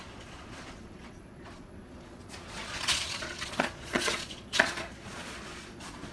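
Kitchen items being handled at the counter: a stretch of rustling and clattering starting about three seconds in, with a few sharp knocks, the loudest near the end of it.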